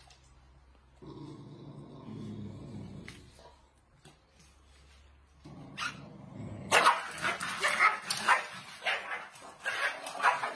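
Corgis barking and growling in play, a rapid string of loud barks about three a second starting about six and a half seconds in.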